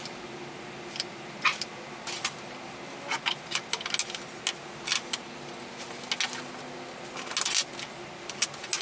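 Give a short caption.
Steel rule and combination square clinking and tapping against walnut blocks and the bench top as pieces are measured and marked out: scattered sharp clicks.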